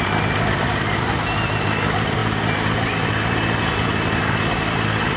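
Johnson GT 150 two-stroke V6 outboard running steadily at idle in neutral, lower unit in the water, after a carburetor rebuild; the owner says it is still misfiring.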